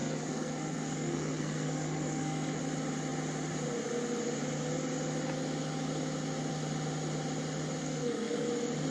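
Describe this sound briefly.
New Holland LS170 skid steer's diesel engine running steadily under load, its pitch dipping and shifting briefly several times as the loader works.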